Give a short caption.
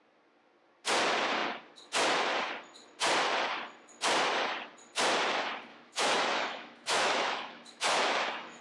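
A few small clicks as the FN 510 Tactical 10mm pistol is loaded.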